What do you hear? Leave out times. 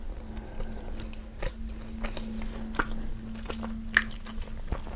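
Close-miked chewing and biting of a mini cheese pizza: irregular wet mouth sounds with many small sharp clicks and crunches.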